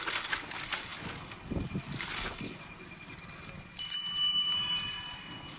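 Chrome handlebar bicycle bell rung with the thumb about two-thirds of the way in, a bright metallic ring that fades away over the next two seconds. Before it the bicycle rattles and knocks as it rolls over tram tracks.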